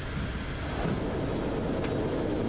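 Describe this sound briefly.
ATR turboprop's engines and propellers heard from inside the cockpit as the aircraft rolls on the ground.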